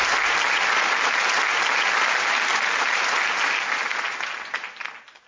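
Audience applauding, a dense patter of clapping that dies away and stops about five seconds in.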